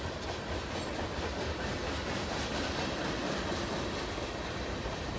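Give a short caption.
Freight cars of a long mixed manifest train rolling past at speed.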